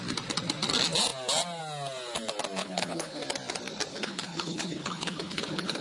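Small petrol engine of a homemade mini boat running. About one and a half seconds in its pitch drops as it slows, then it runs on steadily at a lower speed.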